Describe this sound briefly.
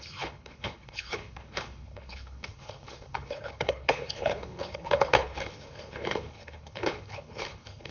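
Ice cubes being bitten and crunched between the teeth.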